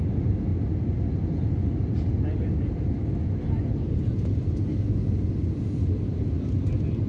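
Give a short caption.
Steady low drone of an airliner cabin in flight: engine and airflow noise heard from inside the aircraft, unchanging throughout.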